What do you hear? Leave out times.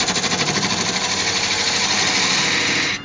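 Parting tool cutting a groove into a wood blank spinning on a wood lathe, parting off a box lid: a steady scraping hiss with the lathe running, broken by many brief dips.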